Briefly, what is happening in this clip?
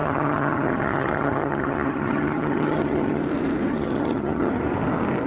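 Avro Vulcan XH558's four Bristol Siddeley Olympus turbojets at display power, a loud sustained jet roar with wavering tones in it: the intake howl the Vulcan is known for.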